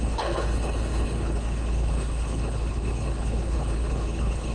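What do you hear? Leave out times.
A steady low machine-like hum.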